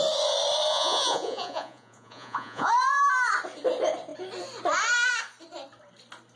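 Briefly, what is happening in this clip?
A woman's voice making playful, high-pitched squeals and laughter.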